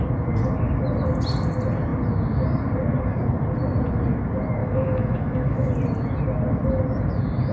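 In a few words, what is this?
gas burner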